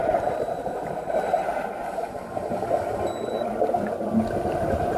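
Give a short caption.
Underwater noise picked up through an action camera's waterproof housing: a steady rushing, crackling hiss.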